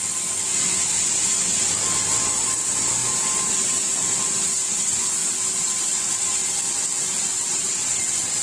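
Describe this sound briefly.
Sawmill saw running steadily while logs are fed through and cut, a constant motor hum under a high hiss.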